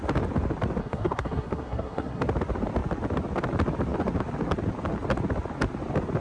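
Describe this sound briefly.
A 52-inch Casablanca California Zephyr ceiling fan running with four blades, its moving air blowing across the microphone as a loud, steady wind noise.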